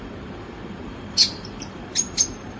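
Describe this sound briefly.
African grey parrot calling.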